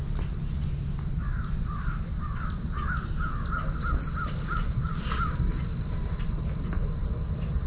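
A bird calling in a quick series of about a dozen short notes, roughly three a second, over a steady high-pitched tone and a low rumble.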